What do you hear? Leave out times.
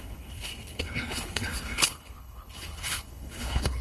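Scissors snipping through plant stems: several sharp snips at irregular intervals.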